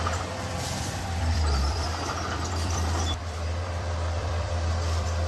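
Heavy diesel engine of earthmoving machinery running under load, a steady low drone that swells briefly about one and a half seconds in and drops suddenly a little past halfway.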